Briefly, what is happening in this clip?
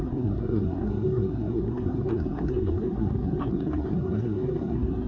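A cat lapping water from a bowl: a run of faint, quick, wet clicks from its tongue, over a steady low hum.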